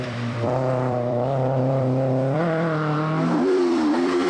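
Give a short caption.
Hillclimb racing hatchbacks driven hard one after another, their engines revving high and dropping back again and again as they change gear and brake for the bends.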